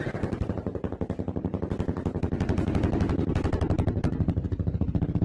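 A firework shooting up into the sky while firing a rapid string of sharp cracks, about ten a second, like automatic gunfire. It stops abruptly near the end.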